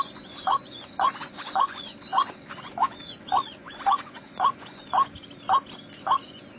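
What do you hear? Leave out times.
White-breasted waterhen calling.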